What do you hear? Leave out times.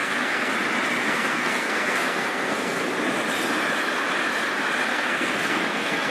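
Freight train's Class 483 electric locomotive sounds its two-tone horn as it approaches at speed.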